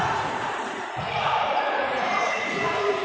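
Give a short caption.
Futsal match in an echoing sports hall: the ball thudding off feet and floor, a few sneaker squeaks on the court, and players and spectators shouting and chattering.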